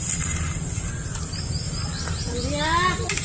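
A steel spoon clinking a few times against a steel bowl and plate while syrupy gulab jamun are served out, the loudest click near the end, over a faint steady high whine and light chirping in the background.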